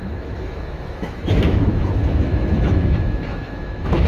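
Seibu 2000 series train car's sliding doors working. There is a sudden loud slide and thud about one and a half seconds in, and a second sharp thud near the end, over the low background noise of the car.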